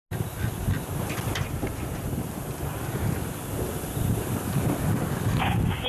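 Wind buffeting the camera microphone outdoors on a ski slope: a heavy, fluctuating low rumble with hiss that starts abruptly a moment in.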